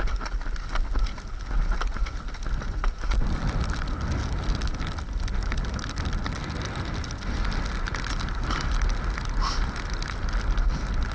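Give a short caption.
Cross-country skis sliding and scraping over packed snow, with ski poles planting in many small clicks, over a steady low rumble on the body-worn camera's microphone.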